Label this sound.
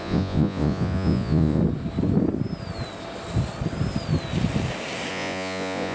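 firework fountain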